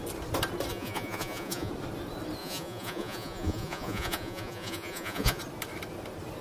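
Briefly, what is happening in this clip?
Irregular light metallic clicks, taps and jingles from hands and tools working on a Honda 125 motorcycle's front end during a steering-head bearing job.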